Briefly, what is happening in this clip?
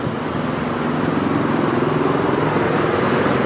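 Roadside traffic noise: a steady wash of passing vehicles.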